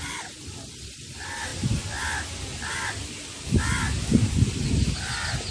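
Crows cawing, about seven harsh calls at irregular intervals. Louder irregular low rumbles run under them, strongest about four seconds in.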